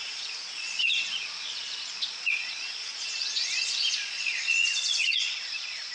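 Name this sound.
birds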